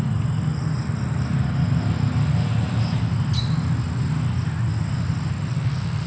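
Crickets or other insects trilling at dusk: a steady high trill with faint pulsing chirps, and one short chirp a little past halfway. A low steady rumble lies underneath.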